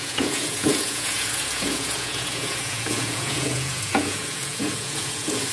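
Raw shrimp and spice paste sizzling in hot oil in a wok, stirred with a spatula that scrapes and knocks against the pan every second or so over a steady hiss.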